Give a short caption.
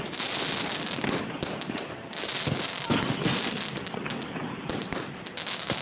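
Aerial fireworks going off: an uneven, rapid run of sharp bangs over constant crackling.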